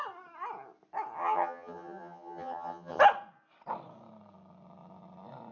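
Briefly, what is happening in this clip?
Two small poodle-cross dogs, a cockapoo and a shih-poo, growling and snarling at each other over a chew bone, the growls rising and falling in pitch.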